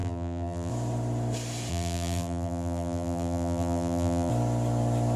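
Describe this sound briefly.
Five-axis CNC router running, a steady machine hum with several held tones.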